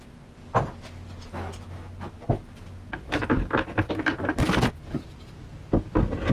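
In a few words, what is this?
cordless drill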